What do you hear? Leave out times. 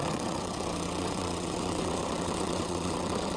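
The engine of a large-scale radio-controlled Yak-55 model aircraft runs steadily at low throttle as the plane taxis in on grass.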